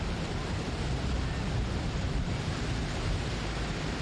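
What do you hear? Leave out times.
Wind blowing as a dense, steady rush with no gusting breaks, its higher hiss swelling and easing slowly.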